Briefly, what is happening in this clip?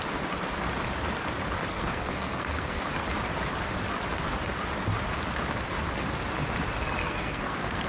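Steady tropical rain falling on dense forest foliage, an even hiss of countless drops.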